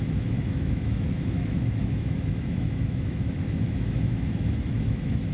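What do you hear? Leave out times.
Steady in-cabin noise of a Boeing 737 airliner descending to land: a constant low rumble of the jet engines and rushing air, with a steady hum over it.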